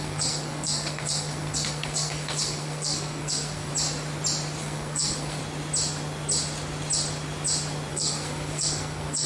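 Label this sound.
insect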